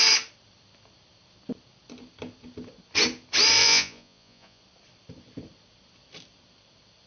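Milwaukee cordless driver backing out the fuel tank screws of a Husqvarna 440 chainsaw, in short runs of motor whine: one at the start and another about three seconds in. Light clicks and taps of screws and parts being handled come between the runs.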